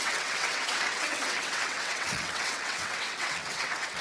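Church congregation applauding, the clapping slowly tapering off near the end.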